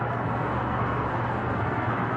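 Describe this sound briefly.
Boeing 777 jet engines on approach, a steady rushing noise as the airliner flies away.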